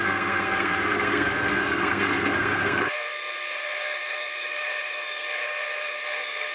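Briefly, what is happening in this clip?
Pillar drill spinning an abrasive Scotch-Brite wheel to polish small brass and steel parts.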